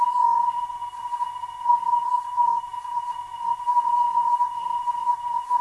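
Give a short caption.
A steady, unbroken test tone, a single pure beep held at one pitch: the reference tone that goes with colour bars.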